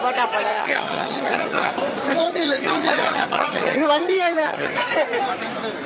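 Speech only: a man talking without pause, with the chatter of other voices around him.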